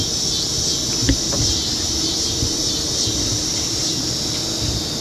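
Steady chorus of insects, an unbroken high buzzing, with a single short knock about a second in.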